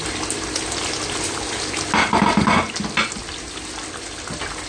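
Tomato stew simmering in a stainless steel pan as a wooden spoon stirs it, with a quick run of loud knocks from the spoon against the pan about two seconds in and one more shortly after.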